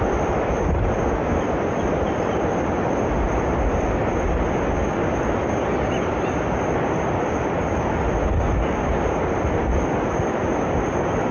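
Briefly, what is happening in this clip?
Waterfall rushing steadily.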